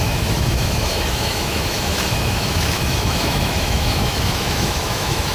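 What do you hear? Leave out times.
Steady loud roar and rumble of aircraft noise on an airport apron, heavy in the low end.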